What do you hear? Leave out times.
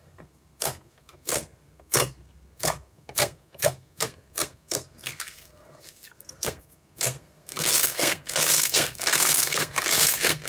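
Hand-played slime and soaked blocks.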